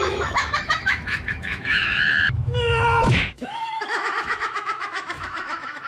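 A person laughing hard in quick repeated bursts, with a break about three seconds in before more laughing.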